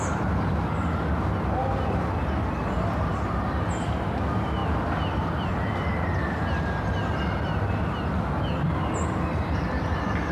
Prospect Park - Early Morning at Prospct Park